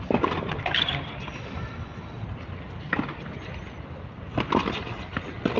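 Tennis rally on a hard court: sharp racket-on-ball strikes and ball bounces, some in quick pairs, coming every second or two, the last pair near the end as the near player hits a forehand.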